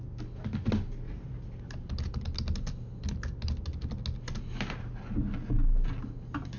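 Typing on a computer keyboard: a run of quick key clicks with a few louder knocks, and a dull thump about five seconds in.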